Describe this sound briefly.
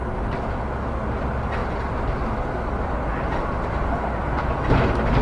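A Solaris Urbino 18 articulated city bus under way, heard from on board: steady engine and road rumble.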